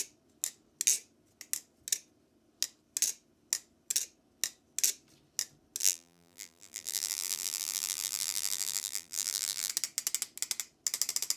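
A bushing-pivot balisong (butterfly knife) being opened and closed by hand, its handles clicking shut about twice a second. About six and a half seconds in this turns into a fast run of rapid clicks as it is spun quickly. The knife is being flipped to work freshly dripped lube into the pivots.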